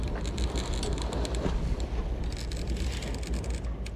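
Wind buffeting the microphone over a steady low rumble on a boat at sea, with a rapid run of small clicks through the last second and a half.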